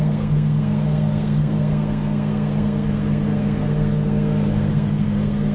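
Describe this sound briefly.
Turbocharged Nissan 200SX S14 running at road speed.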